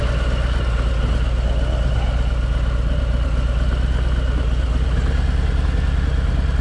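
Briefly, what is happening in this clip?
Cruiser motorcycle engine running with a steady low pulsing beat as the bike rides off at low speed.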